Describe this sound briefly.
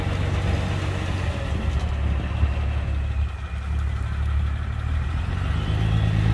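Heavy diesel earthmoving machinery running under load.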